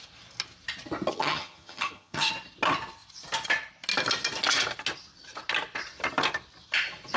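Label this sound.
firewood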